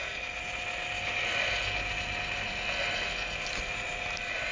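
Small geared electric motors on a radio-control model warship turning its radar aerials: a steady mechanical whir, with one sharp click near the end.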